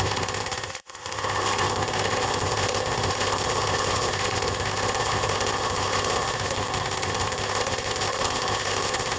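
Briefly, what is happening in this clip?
Film projector running: a steady mechanical whirr with a strong low hum.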